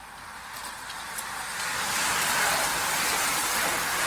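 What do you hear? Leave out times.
A bunch of racing bicycles passing close by: the rolling hiss of many tyres on the road, building as the riders approach and staying loud as the group streams past, with a few sharp clicks early on.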